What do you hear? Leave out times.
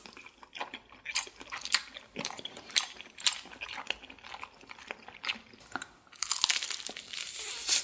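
Close-miked eating.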